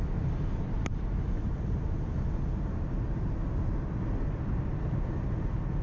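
Car driving at highway speed, heard from inside the cabin: a steady, loud rumble of tyre and wind noise, with one faint click about half a second in.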